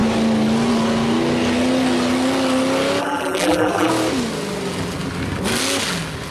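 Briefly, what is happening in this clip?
Lifted mega mud trucks' engines running hard and revving, the pitch rising and falling as they drive through the mud pit.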